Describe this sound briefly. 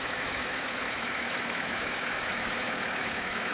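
Pneumatic impact wrench hammering on the lug nuts of a heavy truck's steer wheel.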